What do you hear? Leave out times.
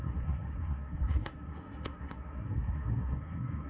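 Cleaning machinery running with a steady low hum and noise, with a few small clicks.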